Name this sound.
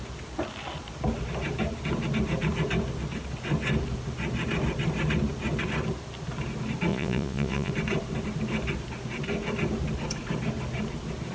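sandpaper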